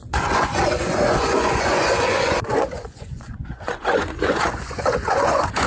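Hand ice auger being cranked into lake ice, its steel blades scraping and crunching through the ice. A steady grinding stretch from about half a second in gives way, after a brief pause, to uneven louder bouts.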